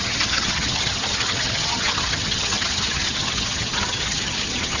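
Splash-pad water jets spraying up from the ground and splashing down onto wet concrete: a steady, loud hiss.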